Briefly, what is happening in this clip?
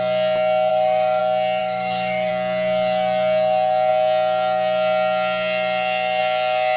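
1970s Federal Sign & Signal Thunderbolt 1000T civil defense siren sounding its steady alert tone during a full three-minute test: a loud, held note that does not rise or fall in pitch, swelling and fading slightly as the rotating horn sweeps round.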